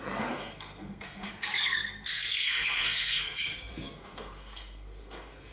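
Parrot squawking in harsh calls: a short call near the start, then a louder, longer run of squawks in the middle that dies away after about four seconds.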